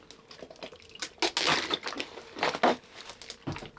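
Thin plastic water bottle crinkling and crackling in the hand as it is drunk from and handled, in a few short irregular crackles.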